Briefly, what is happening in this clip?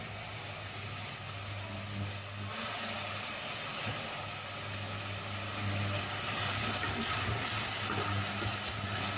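Chopped meat sizzling as it is stir-fried in a stainless-steel pot and stirred with wooden chopsticks, which scrape against the pot.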